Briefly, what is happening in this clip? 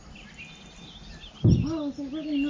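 A few sharp clicks and knocks from a small spinning reel and rod being handled.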